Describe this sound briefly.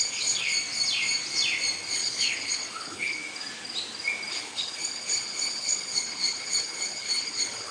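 Crickets trilling steadily in a fast, high, even pulse over a light rain hiss, with birds singing in several short bursts of chirps and whistled notes.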